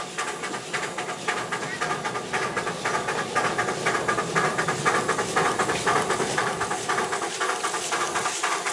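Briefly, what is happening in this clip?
Miniature steam locomotive working, with rhythmic exhaust beats and hissing steam.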